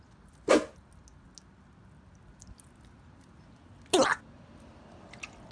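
Two short slaps about three and a half seconds apart as squishy toys are set down on wet concrete.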